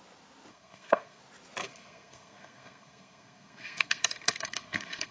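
A few single soft taps as tarot cards are laid on a cloth-covered table, then, near the end, a dense run of rapid clicks and rubbing as the camera is handled and repositioned.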